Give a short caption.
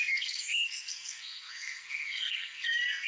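Nature recording of animal calls, frogs and birds.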